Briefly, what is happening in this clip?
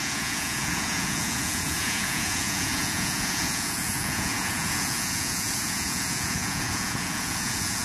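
Eurocopter EC135 air-ambulance helicopter running on the ground before take-off: loud, steady turbine and rotor noise that does not change.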